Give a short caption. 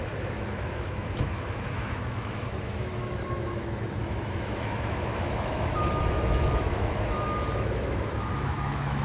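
Steady highway traffic noise mixed with the idling engines of parked fire trucks and an ambulance.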